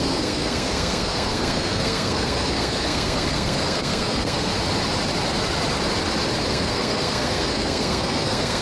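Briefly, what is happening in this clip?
Steady, even rushing of falling water from a waterfall or stream, with no change in strength throughout.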